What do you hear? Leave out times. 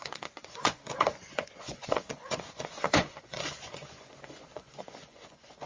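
Plastic console trim on a 2005 Ski-Doo GSX/REV snowmobile being handled and pressed into place: scattered light clicks and knocks.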